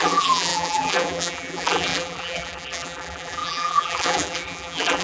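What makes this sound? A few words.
kitten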